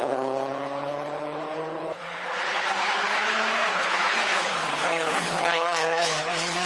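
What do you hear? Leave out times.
Rally cars' four-cylinder engines revving hard on a tarmac special stage. The engine note keeps climbing and dropping in quick steps with the gear changes as the cars approach and pass.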